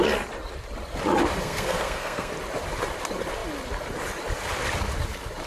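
Water splashing as an antelope struggles in a crocodile's grip in a river, with two louder splashes, one just after the start and one about a second in. Low wind rumble on the microphone underneath.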